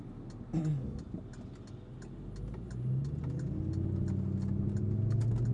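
Audi A6 4.2 V8 with its rear muffler deleted, heard from inside the cabin while driving; its exhaust note grows steadily louder from about two and a half seconds in as the car pulls ahead. A brief sharp sound comes about half a second in.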